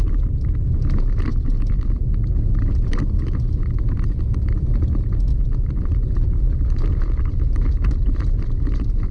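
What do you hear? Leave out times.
Chevy Colorado ZR2 pickup driving on a gravel dirt road, heard from inside the cab: a steady low rumble of tyres and engine with frequent small clicks and rattles.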